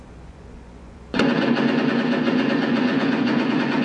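Model Sounds Inc Shockwave sound system playing its simulated machine-gun effect through the model's speaker: it starts abruptly about a second in, runs loud and steady, louder than the system's engine sound, and cuts off suddenly near the end. A faint low hum comes before it.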